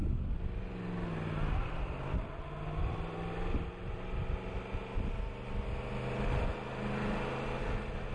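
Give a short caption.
Motorcycle engine idling steadily while stopped.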